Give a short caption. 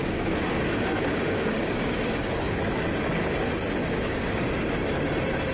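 Reading & Northern coal hopper cars rolling steadily past, their wheels rumbling and clattering on the rails.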